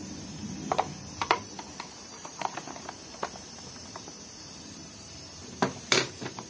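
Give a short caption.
Plastic clicks and knocks as the parts of an Arno standing fan are handled: its motor housing, grille and blades. A scattering of sharp clicks, with a few louder ones among them.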